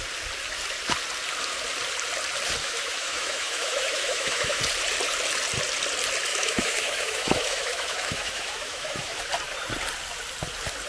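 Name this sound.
creek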